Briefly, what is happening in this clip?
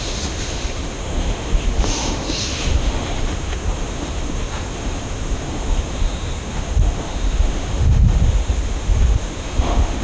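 Wind rumbling on the microphone, with a handful of scattered small knocks and clicks, the sounds of fly rod and line being handled.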